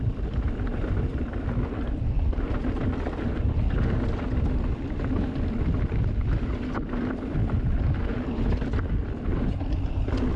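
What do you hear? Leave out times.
Mountain bike riding down a dirt trail: continuous tyre rumble, with the bike frame and parts rattling and knocking over bumps, and wind rushing over the helmet- or bike-mounted action camera's microphone.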